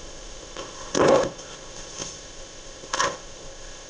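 Handling noise at a workbench as a hydraulic fitting is worked by hand: a sharp knock about a second in, a softer one about two seconds later, and another near the end.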